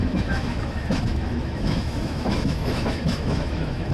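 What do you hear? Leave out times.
Express train's coach wheels clattering over rail joints and points, with irregular sharp knocks over a steady rolling rumble.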